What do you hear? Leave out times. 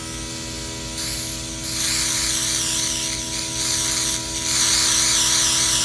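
Luminess Air airbrush makeup system spraying liquid eyeshadow.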